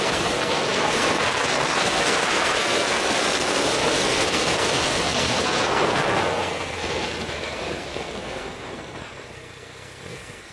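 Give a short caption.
Heavy wind noise on a helmet camera's microphone while riding a Yamaha MT-09, with the engine running underneath.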